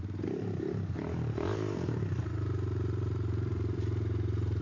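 Kayo supermoto motorcycle engine running: uneven pitch and revs for the first two seconds or so, then it settles into a steady idle.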